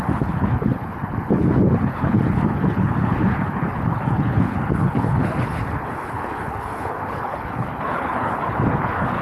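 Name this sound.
wind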